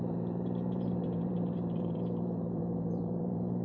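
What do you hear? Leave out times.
A steady low hum of several pitches runs throughout.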